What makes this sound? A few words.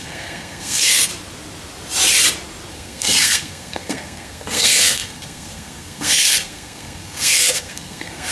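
spoon scraping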